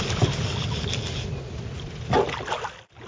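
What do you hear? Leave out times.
Water trickling and splashing from a hooked redfish being fought beside a kayak, with a few small knocks.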